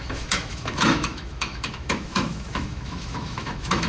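Scattered metal knocks and clicks as the sheet-steel casing and brace of a microwave oven are worked with a screwdriver, the loudest knock about a second in.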